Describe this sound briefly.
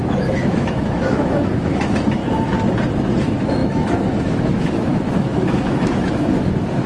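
A 2 ft 6 in narrow-gauge diesel locomotive running along the line, heard from beside its cab: a steady engine and running noise with the wheels clicking over the rails.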